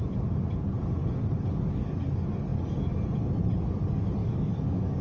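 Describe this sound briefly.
Steady low rumble of a car's engine and tyres on the road, heard from inside the cabin while driving.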